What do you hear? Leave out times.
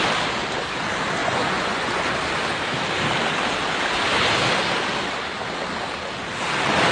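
Small waves breaking and washing up a sandy beach.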